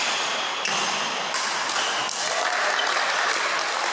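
Badminton racket strings hitting a shuttlecock in a sports hall: sharp taps about three-quarters of a second apart in the first half, followed by an even, clapping-like rustle.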